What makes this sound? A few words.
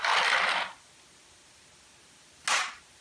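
cat paw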